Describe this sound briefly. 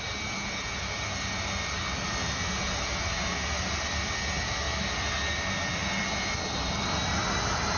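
Two jet engines of a 1957 Chevy jet truck running loudly and steadily.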